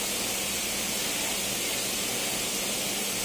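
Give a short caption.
Steady, loud machinery noise of a ship's engine room.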